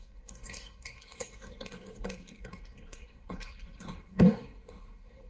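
Water poured from a glass bottle into a clear plastic cup, splashing and trickling unevenly as the cup fills. Near the end a single loud knock.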